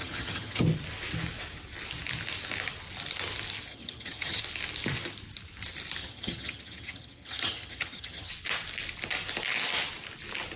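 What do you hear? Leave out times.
Plastic bubble wrap crinkling and rustling as a wine bottle is unwrapped from it by hand, with many sharp crackles and a few louder snaps.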